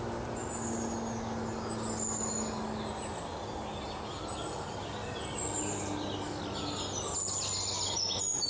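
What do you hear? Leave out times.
Small birds chirping and twittering.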